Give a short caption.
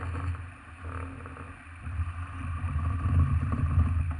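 Wind and water noise aboard a Farr 40 racing yacht under sail: an uneven, gusting low rumble of wind on the microphone.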